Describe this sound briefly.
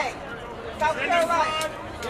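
People talking over the chatter of a crowd, with no other distinct sound.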